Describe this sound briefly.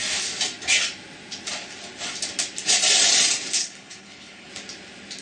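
Packing tape on a cardboard box being slit and torn open, with cardboard scraping and rustling and a few sharp clicks.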